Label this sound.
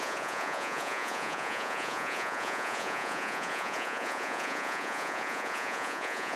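applause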